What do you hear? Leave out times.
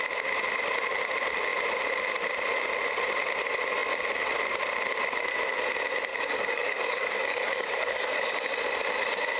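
Onboard sound of a Traxxas UDR radio-controlled desert truck driving over dirt and grass: a steady hiss of running noise with faint whining tones from its electric drivetrain.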